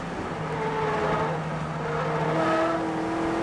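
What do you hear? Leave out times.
Westfield race car engine heard from inside its open cockpit at racing speed, with heavy wind rush. The engine note climbs steadily in each gear and breaks several times at gear changes and lift-offs for braking.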